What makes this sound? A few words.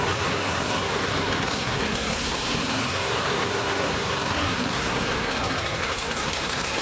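lawn mower engine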